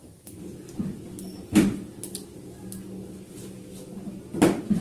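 Radhuni seeds and a dried red chilli crackling faintly in hot oil in a kadai, over a steady low hum. Two loud knocks cut in, one about two seconds in and one near the end.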